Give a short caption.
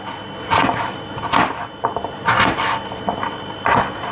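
Knife chopping butternut squash on a cutting board.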